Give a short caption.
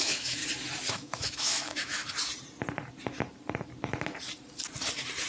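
Fingers scratching, rubbing and tapping on a phone case held close to the microphone.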